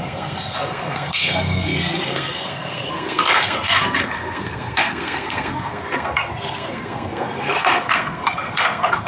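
Scattered plastic clicks and knocks as tubing and push-fit fittings are handled inside a plastic RO water-purifier cabinet, with the sharpest knock about a second in.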